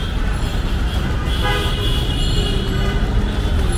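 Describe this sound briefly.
Vehicle horns tooting over a steady low rumble of street traffic.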